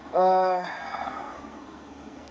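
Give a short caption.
Copper pennies clicking against each other as they are handled.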